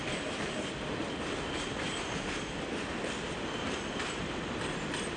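R142A subway train pulling out of an elevated station, its wheels clacking over the rail joints as the last cars go by and the train runs off down the line. The sound stays steady throughout.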